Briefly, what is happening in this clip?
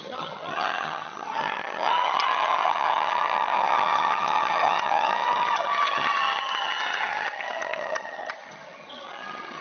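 Basketball play on a gym's hardwood court: sneakers squeaking and the ball bouncing, with spectators' voices in an echoing hall.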